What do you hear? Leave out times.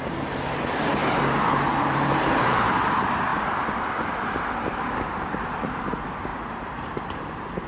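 Road traffic on a city street.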